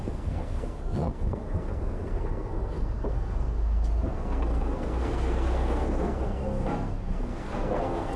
Olsztyn, Polska - Supermarket
Doing shopping at housing estate supermarket.
Polska, European Union, 1 March 2013, 15:14